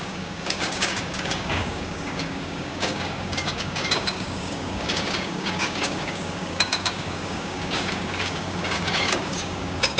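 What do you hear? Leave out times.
Hydraulic excavators at work: diesel engines running steadily, with frequent clanks and scrapes from the buckets digging into dirt and rubble.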